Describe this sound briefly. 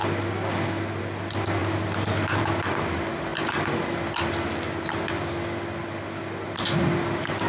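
Computer mouse and keyboard clicking in irregular clusters of sharp clicks.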